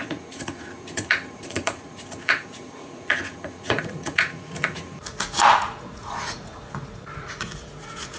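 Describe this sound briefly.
Kitchen knife slicing a crisp Asian pear on a cutting board: sharp knocks as the blade meets the board.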